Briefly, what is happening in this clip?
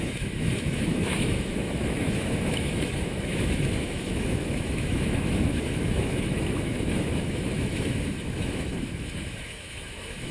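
Heavy wind buffeting the microphone in gusts, over the rush of water along the hulls of a Hobie 18 catamaran under sail.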